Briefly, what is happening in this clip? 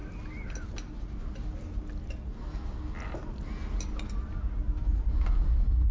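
Cutlery clinking against dinner plates.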